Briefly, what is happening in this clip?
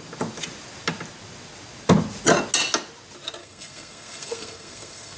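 Irregular metallic clinks, taps and scraping as a pry bar levers the steering column coupling up onto the input shaft of a Mercedes-Benz 560SL's power steering gearbox, in scattered bursts with gaps between them.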